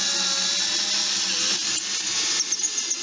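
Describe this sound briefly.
Handheld power drill boring a small hole through a guitar's fretboard at the neck joint, down into the neck's dovetail pocket for a neck reset.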